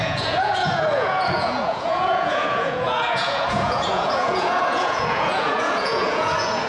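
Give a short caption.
A basketball dribbled and bouncing on a hardwood gym floor during play, with indistinct voices of people in the gym throughout, all echoing in a large hall.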